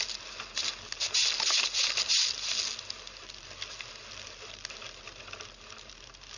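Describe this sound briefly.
Fiat Panda 4x4 driving over a snowy track as heard from its roof: a steady engine drone under a fast mechanical rattle, broken by a few sharp hissing bursts.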